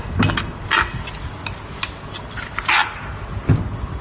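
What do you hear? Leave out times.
A spoon knocking and scraping against the inside of a mortar as papaya salad is mixed, in irregular clatters with a short ring on the louder strikes.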